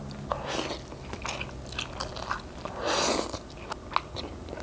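A person chewing and slurping instant ramen noodles eaten with chopsticks, with scattered small clicks and a longer slurp about three seconds in.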